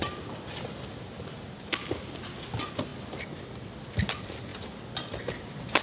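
Badminton rally: sharp racket strikes on a shuttlecock about once a second, the loudest near the end, with brief shoe squeaks on the court between them over a steady arena hum.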